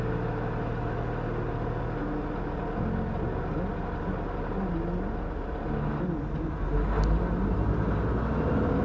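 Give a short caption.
The dashcam vehicle's own engine heard from inside the cab: a steady low idle.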